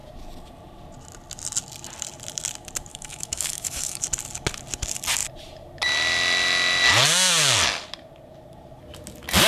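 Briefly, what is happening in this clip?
Handling clicks and plastic snaps from a Parkside PKGA 20-Li C2 cordless combination tool as its multi-sander head is fitted.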